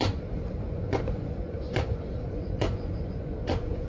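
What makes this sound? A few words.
chopping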